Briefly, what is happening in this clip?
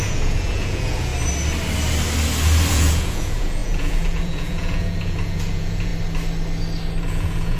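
City bus running along the road: a steady low engine and road rumble.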